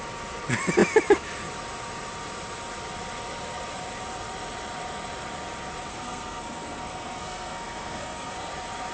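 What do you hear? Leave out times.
Electric air blower running steadily, forcing air into a charcoal furnace, a constant rushing whine with a few fixed tones.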